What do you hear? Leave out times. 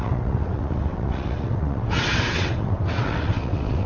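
A young man breathing audibly through his mouth: about five short, faint, uneven breaths.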